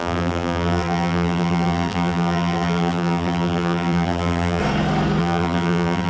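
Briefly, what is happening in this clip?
Tractor engine running steadily under way, heard from the driver's seat.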